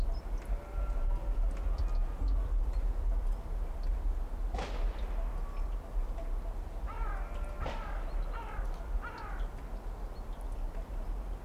Saléchan, France - Saléchan début 2015
Mountain atmosphere, goats' bells, crows, dog barking and remote cars passing by.